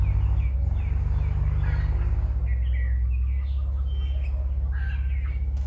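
Flock of broiler chickens peeping with many short, falling calls, over a steady low hum.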